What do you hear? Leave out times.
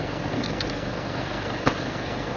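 Vehicle engine idling steadily.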